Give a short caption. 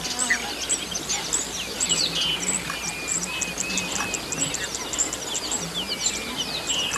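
Dense chorus of wild birds chirping and calling, many overlapping short notes.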